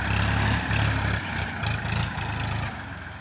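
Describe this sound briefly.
Diesel tractor engine working hard in low gear through loose sand.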